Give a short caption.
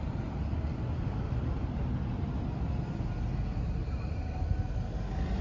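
Road traffic passing beside the pavement: a steady low rumble of cars and a bus.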